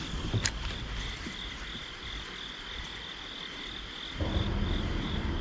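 Insects chirping in a steady chorus, a high note pulsing about three times a second. There is a single click about half a second in, and a low rushing noise starts near the end.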